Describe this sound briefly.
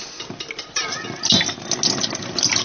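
Water poured from a kettle splashing over a small trout held in the hand and running into a stainless steel sink as the fish is rinsed, with irregular splashes and drips.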